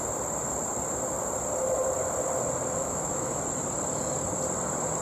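Insects, crickets by their sound, trilling steadily on one high note, over a low outdoor background rumble.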